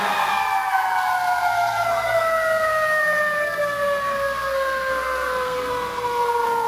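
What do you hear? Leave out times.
Mechanical fire-engine siren, a Federal Q-type, slowly winding down in pitch as it coasts.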